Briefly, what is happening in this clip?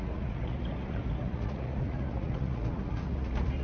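Car driving along a street.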